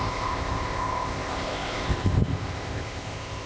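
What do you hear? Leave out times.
City bus engine idling.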